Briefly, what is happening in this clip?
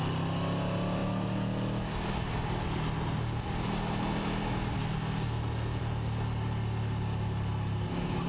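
Aprilia Tuono V4 1100 RR's 1077 cc V4 engine under way, heard close up from the rider's seat. Its pitch rises several times under acceleration and falls back as the throttle closes.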